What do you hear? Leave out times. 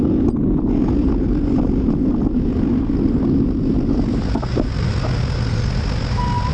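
Steady rumble of city street traffic mixed with wind and rolling noise from a moving bicycle.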